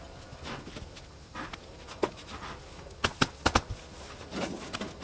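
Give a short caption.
Roofing work on a shingle and membrane roof: irregular sharp knocks and clicks of tools and material, some single and some in quick clusters, over a steady outdoor background.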